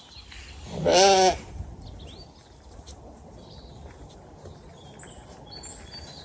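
A Zwartbles sheep bleats once: a loud, wavering call of about half a second, a little over half a second in.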